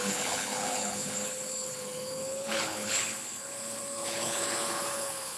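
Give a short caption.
Electric RC helicopter (Blade 450 with an E-flite 3600kv brushless motor) in flight: a steady high motor and gear whine with rotor blade whoosh, its head speed held nearly constant by the ESC governor. The whine dips slightly a few times.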